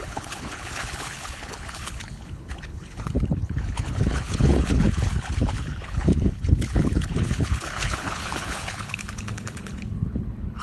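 A dog splashing and rolling in a shallow muddy puddle, the muddy water sloshing and splattering, loudest in the middle stretch.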